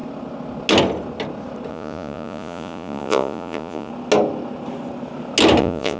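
The John Deere 240D excavator's steel engine-compartment side door being swung open and banged shut, with four sharp metallic strikes, the fourth the loudest, followed by a few light latch clicks. It is being tested after its dent was pulled out, and it latches properly.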